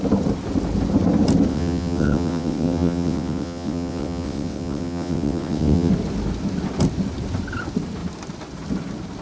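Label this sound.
thunder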